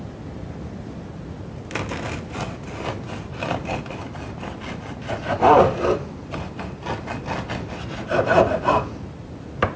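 Knife sawing through the crust of a freshly baked loaf on a wooden cutting board, in quick back-and-forth strokes. The strokes start about one and a half seconds in and are loudest in the middle. A single sharp tap follows near the end.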